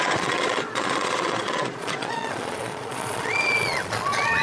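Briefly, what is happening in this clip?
Ride on a small kiddie roller coaster.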